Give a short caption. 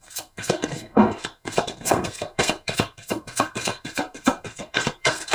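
A deck of oracle cards shuffled by hand.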